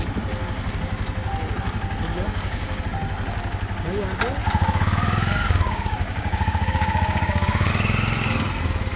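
An engine running close by, a fast, steady low throb that grows louder about four and a half seconds in, with voices calling out over it.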